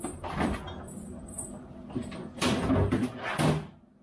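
Refrigerator door opened and a bottle taken out, with knocks and clatters from inside the fridge, loudest about three seconds in.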